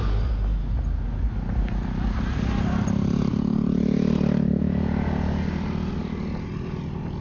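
Road traffic passing close: a dump truck's engine rumbling alongside at first, then motorcycle engines, their note swelling to its loudest about three and a half seconds in and fading toward the end.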